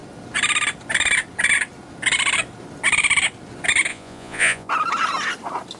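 Young raccoon calling: a series of about ten short, pitched calls, roughly two a second, the last few lower in pitch.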